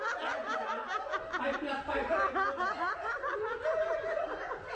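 Several people laughing together in quick repeated bursts, easing off near the end.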